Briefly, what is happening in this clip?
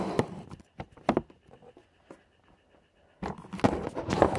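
Handling noise from a phone.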